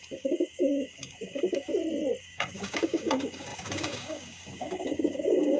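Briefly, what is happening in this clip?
A flock of domestic pigeons cooing in a loft, many low overlapping coos coming in bunches.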